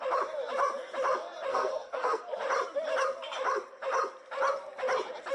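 Protection-trained dog barking over and over at an approaching man, about two barks a second, in a steady rhythm.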